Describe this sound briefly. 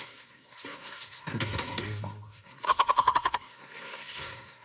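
Water sloshing and splashing as clothes are scrubbed and wrung by hand in a plastic washbasin.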